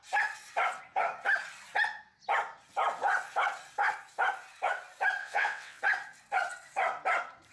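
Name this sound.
milking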